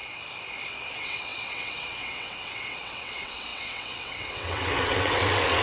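Crickets chirping steadily in a night-time chorus. Near the end a low rumble swells in underneath.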